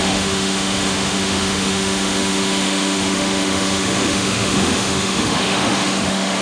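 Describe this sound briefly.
Pressure washer running steadily with a constant hum, its water jet hissing as the wand sprays the side-by-side.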